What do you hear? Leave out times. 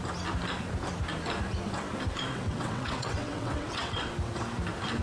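Hydraulic trolley floor jack being pumped by its long handle, its mechanism clicking and clunking with each stroke.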